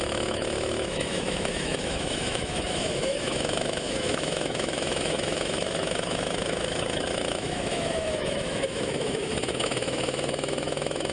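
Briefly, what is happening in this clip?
Sodi RT8 rental kart engine heard onboard at full race pace. Its pitch climbs along the straights and drops away into the corners, over and over, lap after lap.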